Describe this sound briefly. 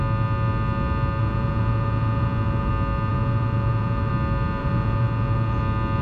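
Fokker 100's rear-mounted Rolls-Royce Tay turbofan engines heard inside the cabin from a window seat beside the engine during the climb. It is a steady, loud drone: a deep hum under a cluster of steady whining fan tones, with an even rush of noise.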